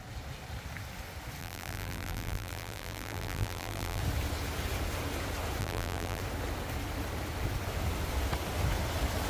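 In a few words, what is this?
vehicle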